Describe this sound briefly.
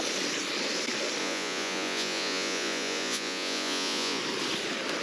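Small stream rushing steadily over rocks.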